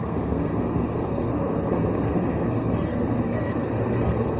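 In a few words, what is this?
pulse oximeter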